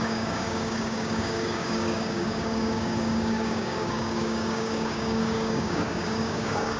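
Injection moulding machine running in a factory hall: a loud, steady rush of machine noise with a held hum that drops out and returns as the machine works through its cycle.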